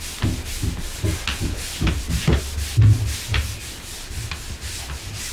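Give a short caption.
Flat sheet floor mop sliding back and forth across a wooden floor, a series of soft rubbing swishes with light clicks.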